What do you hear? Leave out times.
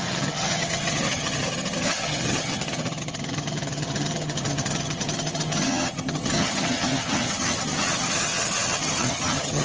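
Honda CR500 two-stroke single-cylinder engine swapped into a 400EX quad, being ridden hard. Its pitch rises and falls over and over as the throttle is opened and let off.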